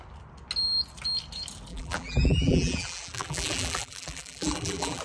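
Sounds in a car that has just been parked: two short high beeps, then a loud thump with a brief falling squeak, followed by rustling.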